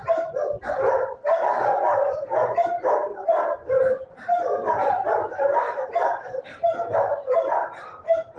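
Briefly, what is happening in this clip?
Dogs in a shelter kennel barking continuously, with short barks piling on one another without a pause.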